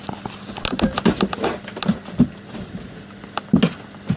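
Cat moving about inside a wire-fronted wooden and cardboard cage: irregular pattering, scrapes and knocks, the loudest about a second in and again about three-quarters of the way through.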